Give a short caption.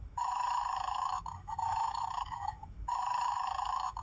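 Mad Dog bone-game toy playing its recorded dog snoring sound through its small built-in speaker.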